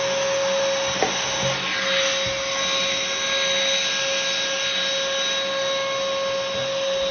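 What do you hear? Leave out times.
Electric random orbit sander switching on and spinning up to a steady high hum with a sanding hiss, as its pad works over a wood and epoxy resin tabletop.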